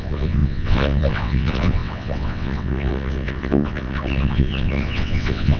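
Lake water slapping against a small aluminum boat's hull, with a steady low rumble and scattered light knocks. A bird chirps a few quick notes about four seconds in.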